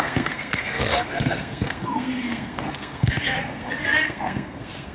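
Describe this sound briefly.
A football being kicked on artificial turf: a handful of sharp thuds spread through the passage of play, with players shouting to each other in between.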